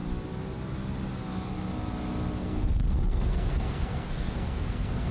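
A supercharged 350-horsepower boat engine revving up as the speedboat accelerates hard, its pitch rising at first and then holding. From about two and a half seconds in, a loud rushing of wind and water swamps the engine note.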